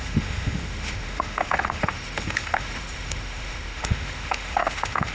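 Small clicks, taps and scratchy rattles of wires and plastic connectors being handled against a scooter's plastic front panel. They come as scattered single clicks and two clusters of quick ticks, one about one and a half seconds in and one near the end.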